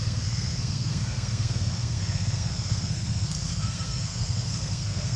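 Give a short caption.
Steady low engine-like hum with a faintly pulsing loudness, under a constant high hiss.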